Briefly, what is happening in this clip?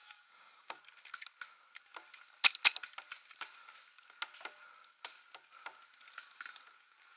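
Magfed paintball marker firing close by in about six short bursts of two to four shots, over a steady scatter of fainter shots from other markers around, with a faint steady high tone underneath.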